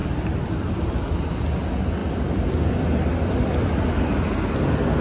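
Road traffic on a wide city street: a steady rush of passing vehicles with a low rumble, slowly getting louder.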